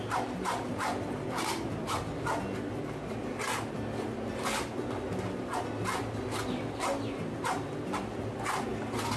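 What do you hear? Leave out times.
Blended mosambi pulp being scraped and pressed around a plastic mesh strainer to push the juice through. The scraping strokes are irregular.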